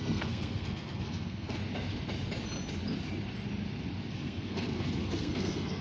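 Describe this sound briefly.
Double-stack intermodal train's loaded well cars rolling past at trackside: a steady rumble of steel wheels on rail, with clicks and clacks as the wheels cross rail joints.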